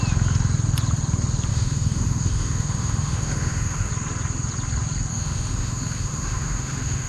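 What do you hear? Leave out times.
Wind buffeting the microphone.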